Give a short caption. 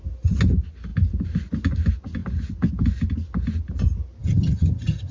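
Handling noise from a DeWalt 20V drill body converted to an air horn as it is turned over and worked on by hand. It is a continual irregular run of small plastic clicks, taps and knocks with low thumps, and the horn is not sounded.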